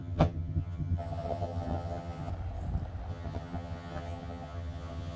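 A Mercedes-Benz GL-Class SUV's driver door shuts with a single sharp thud. About a second later a steady hum starts and keeps going, the engine running, over low wind rumble on the microphone.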